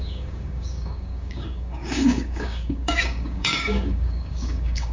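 Metal spoon and fork clinking and scraping against a ceramic dinner plate while scooping rice, with a few sharp clinks past the middle, the last and loudest ringing briefly.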